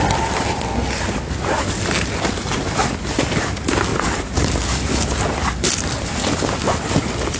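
Footsteps of a person walking through leaves and brush in the woods, an irregular run of crunches and snaps.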